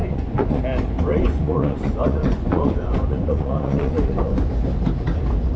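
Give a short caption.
A log flume boat is carried up the lift hill by its conveyor. It makes a continuous clattering rattle over a steady low drone.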